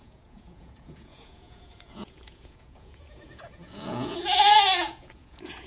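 A goat doe in labour bleating once: a loud call about three and a half seconds in, lasting about a second, that rises and then falls in pitch.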